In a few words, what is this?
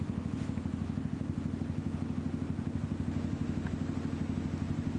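buggy engine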